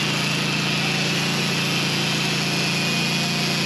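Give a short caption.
Engine-driven bandsaw sawmill cutting through a pin oak log: a steady engine hum under the hiss of the blade in the wood.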